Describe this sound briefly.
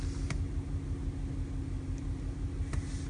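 Car engine idling, heard from inside the cabin: a steady low hum, with a couple of faint clicks.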